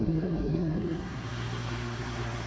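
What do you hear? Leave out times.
Fortschritt tractor's four-cylinder diesel engine running while plowing snow, heard inside the cab.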